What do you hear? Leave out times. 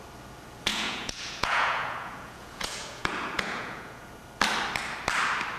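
Body percussion: open-hand slaps on the chest and body, each ringing briefly off the hard room.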